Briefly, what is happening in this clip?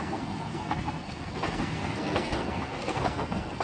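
Passenger train running, heard from inside a carriage by the window: a steady rumble of wheels on the rails with continual clicking over the rail joints, swelling and easing in loudness.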